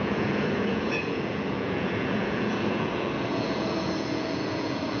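Electric city tram running past on street track: a steady rolling hum, with a high-pitched whine growing stronger in the second half.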